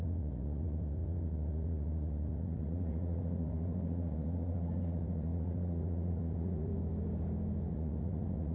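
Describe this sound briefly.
Iarnród Éireann Class 2600 diesel multiple unit's underfloor diesel engine revving up as the train pulls away from a station, with a steady drone whose pitch rises slowly as the train gathers speed.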